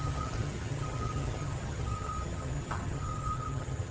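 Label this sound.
reversing alarm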